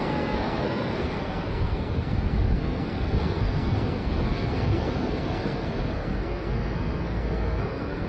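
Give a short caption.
Ocean surf breaking and washing up onto a sandy beach, with wind.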